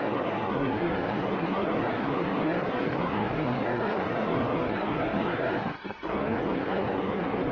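FM radio receiver hiss on the 145 MHz amateur band: loud, steady static from a weak or absent signal, with two brief drops about six seconds in.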